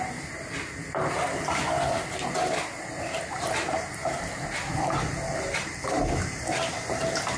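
Kitchen pots and utensils clattering: one sharp loud clank at the start, a second knock about a second in, then light scattered clinks.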